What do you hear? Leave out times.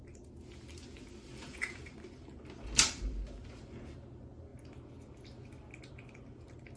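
A cat eating raw sardines and duck feet off a plate, with faint wet licking and chewing clicks.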